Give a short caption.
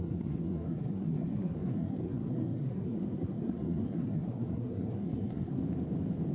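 Jet airliner's engines at takeoff power heard from inside the passenger cabin during the climb just after liftoff.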